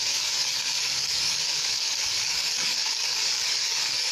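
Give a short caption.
Onions frying in oil in a pan with a steady sizzle.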